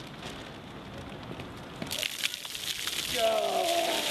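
Buckets of ice water poured over a man's head, the water splashing down onto him and the stone steps, beginning suddenly about two seconds in. A voice cries out briefly partway through the drenching.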